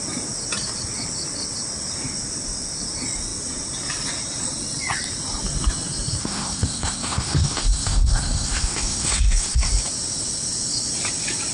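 Steady high-pitched drone of insects, with rustling and scattered sharp clicks and low knocks from tree branches being handled, the sharpest two clicks about seven and eight seconds in.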